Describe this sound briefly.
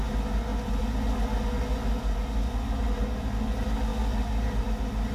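Towboat's engine running steadily at speed while pulling a waterskier, a constant deep drone with no change in pitch.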